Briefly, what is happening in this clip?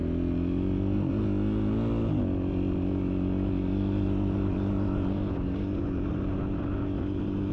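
Yamaha WR250F four-stroke single-cylinder dirt bike engine running close by, its pitch rising and falling several times as the throttle is opened and eased off.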